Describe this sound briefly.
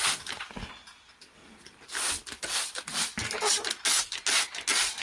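Quick, irregular squirts of a trigger spray bottle and the flapping of a wet blue-and-gold macaw's wings.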